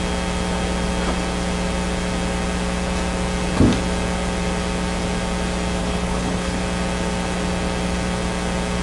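Steady low electrical hum like mains hum, over a faint hiss, with one brief soft thump about three and a half seconds in.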